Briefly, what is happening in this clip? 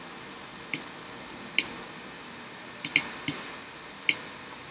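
About eight faint, sharp computer mouse button clicks at irregular intervals, some in quick pairs, made while nodes are selected and dragged in a 3D program.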